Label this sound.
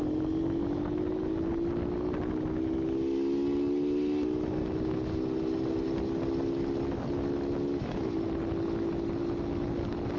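motorcycle engine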